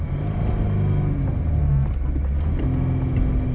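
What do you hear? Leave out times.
Lada 2107's four-cylinder petrol engine running hard under load as the car drives through snow, its pitch rising and falling with the throttle.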